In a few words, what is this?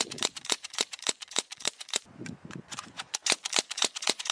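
air rifle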